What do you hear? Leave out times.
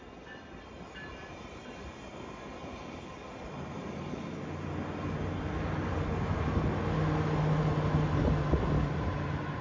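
VIA Rail Siemens Venture passenger train passing.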